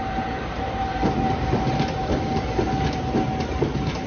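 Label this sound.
freight train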